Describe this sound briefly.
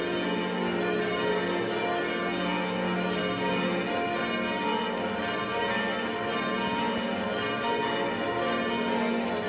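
Six church bells being rung down in peal, sounding together in a steady, continuous ringing pattern as the ringers lower them from the up position.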